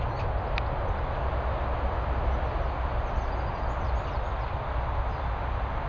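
Steady wind rumble on the microphone, with faint short high chirps of swallows a few times, near the start and again around the middle.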